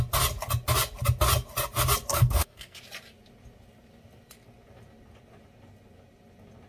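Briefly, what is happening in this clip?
Raw potato being shredded on a wooden julienne mandoline slicer into a glass bowl.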